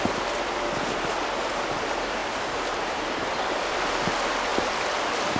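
Steady outdoor rushing noise with a few soft footfalls scattered through it.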